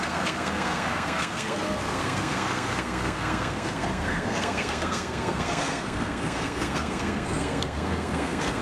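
Diesel engine of a loaded Mitsubishi Fuso cargo truck running steadily as the truck crawls past through soft dirt and mud.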